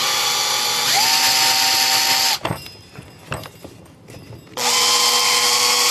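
Makita cordless drill boring into a wooden rifle stock. The motor speeds up about a second in and stops just before halfway. After a pause of about two seconds with a few light clicks, it starts again and runs on.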